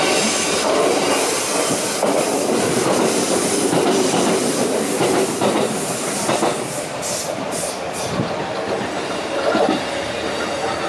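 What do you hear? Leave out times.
Trains running past on the tracks.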